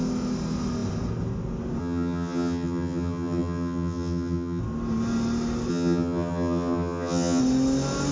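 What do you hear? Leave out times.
BMW 325i race car's straight-six engine heard from inside the stripped cabin under hard acceleration.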